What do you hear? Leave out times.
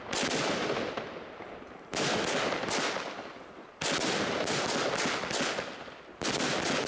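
Three Blackboxx "Schwarze Witwe" (Black Widow) firework batteries chained together by fuse, firing.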